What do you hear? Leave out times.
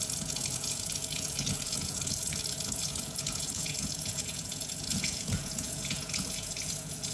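Kitchen tap running a thin, steady stream of water into the sink.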